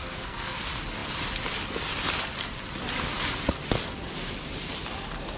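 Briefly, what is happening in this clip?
Tall grass and reeds rustling and brushing against the camera as someone pushes through them, a hiss that swells and fades in waves.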